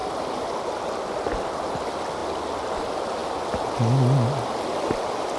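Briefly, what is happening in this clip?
Shallow river water rushing over stones and around stepping stones, a steady rush that grows a little louder.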